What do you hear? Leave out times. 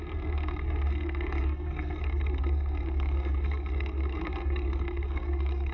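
Honda ATV engine running steadily as the machine rides along a dirt trail, picked up close by a camera mounted on the quad.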